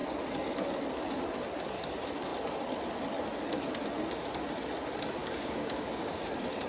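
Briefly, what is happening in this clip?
G scale model freight train rolling past on outdoor track: a steady rolling rumble of plastic cars on metal rails, with frequent sharp, irregular wheel clicks.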